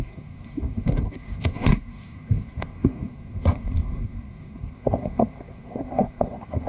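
Cardboard shipping box being handled and opened by hand: scattered clicks, knocks and rustles, with one sharp knock about one and a half seconds in and a run of small quick knocks and ticks in the last few seconds.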